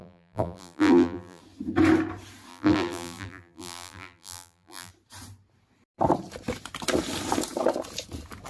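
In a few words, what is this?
cleaver chopping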